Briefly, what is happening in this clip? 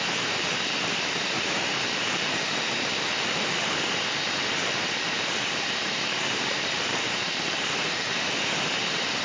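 Hairdryer blowing steadily over a wet watercolour painting to dry it, with a faint high whine from its motor.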